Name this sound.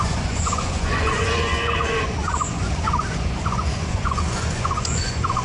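duck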